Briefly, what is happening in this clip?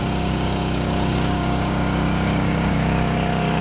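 Barreto 912 walk-behind trencher running under load, its engine driving the digging chain as it cuts a narrow trench through dry sandy soil and throws the dirt aside.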